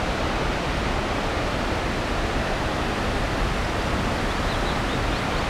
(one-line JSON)
{"title": "ex Soviet military base, Vogelsang - near former waterworks, boilerhouse, wind in trees", "date": "2017-06-16 15:00:00", "description": "fresh wind in the trees, near former waterworks, boilerhouse\n(SD702, MKH8020)", "latitude": "53.06", "longitude": "13.36", "altitude": "53", "timezone": "Europe/Berlin"}